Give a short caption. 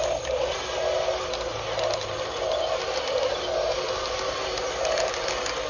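Electric motors and gearboxes of a Huina radio-controlled excavator whirring in short, repeated bursts as the boom and tracks move.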